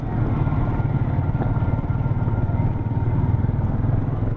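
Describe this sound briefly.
Motorcycle engine running steadily while it is ridden over a rough gravel road, with the rumble of the ride on the handlebar-mounted microphone.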